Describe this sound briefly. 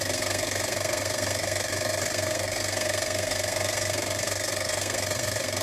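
A steady mechanical running sound with a fast, even clatter, unchanged in level and pace throughout.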